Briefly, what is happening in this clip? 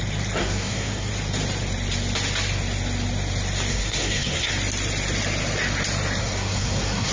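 New Holland Kobelco E 50.2 C compact excavator's diesel engine running steadily at idle, over the rush of water pouring through the breached beaver dam. Several louder crackling, noisy bursts come and go over the steady hum.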